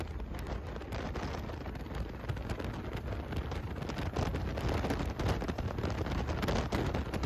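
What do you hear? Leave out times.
Wind buffeting the microphone over a speedboat's twin outboard engines running at full speed, about 90 mph, a dense steady noise with irregular gusty thumps.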